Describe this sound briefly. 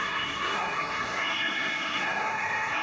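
Several German two-tone emergency-vehicle sirens (Martinshorn) sounding out of step with each other as a convoy of ambulances and fire-service vans passes.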